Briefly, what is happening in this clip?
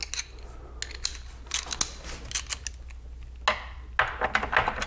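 Metal clinks and clicks of a socket wrench, extension and 10 mm socket being handled and fitted together, a few of the first clinks ringing briefly.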